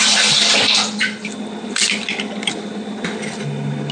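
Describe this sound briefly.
Eggs being cracked and separated over stainless steel bowls.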